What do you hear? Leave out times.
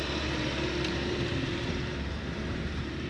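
Engine of heavy equipment running steadily.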